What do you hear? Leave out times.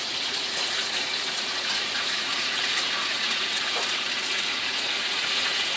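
Live mantis shrimp deep-frying in a wok of hot oil.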